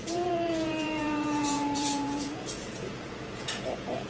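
A drawn-out wordless hum or "ooh" from a person's voice, held for about two seconds and sinking slightly in pitch, with a few faint clinks of a spoon in a ceramic bowl.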